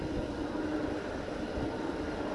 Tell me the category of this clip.
Sound effects > Vehicles